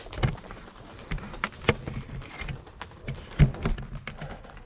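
Irregular knocks and rustles close to the microphone, the loudest about half a second in and about three and a half seconds in, over a faint high pulsing chirp.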